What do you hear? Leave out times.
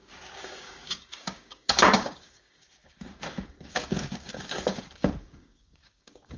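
Cardboard product box being handled and opened.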